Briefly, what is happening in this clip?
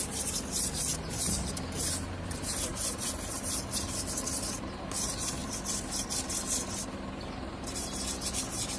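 Small hand scraper rasping against an old lime-washed masonry wall in quick, repeated strokes, scraping off mould as preparation so the lime-wash will adhere.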